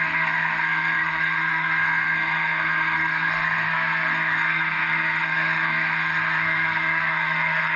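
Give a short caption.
Electric motor and propeller of a Skywalker V3 FPV wing running at steady cruise throttle, heard from the airframe itself. It is a loud, constant whine that holds one pitch throughout, over a light rush of air.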